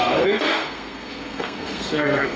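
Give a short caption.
Angle grinder with a cutting disc slicing through aluminium square tube.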